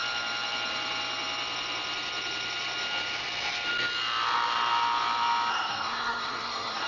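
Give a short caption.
Table saw running at speed with a 3/32-inch blade raised to full height, ripping finger kerfs into a 3/4-inch hardwood featherboard blank: a steady motor-and-blade whine over a cutting hiss.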